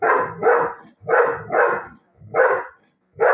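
A dog barking at the television: about six short, sharp barks, the first four in two quick pairs, then single barks a second or so apart.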